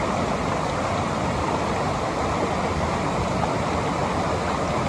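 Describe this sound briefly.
Steady rush of a river and waterfall, even and unbroken throughout.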